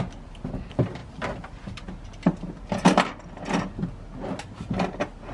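Irregular light clicks and knocks from the plastic door and body of a child's ride-on toy Mercedes truck as the door is opened and the child climbs in, with a louder cluster of knocks about two and a half seconds in.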